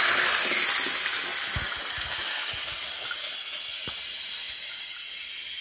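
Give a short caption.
Miniature HO-scale live steam locomotive running around a loop of track, giving a hissing, rattling running noise.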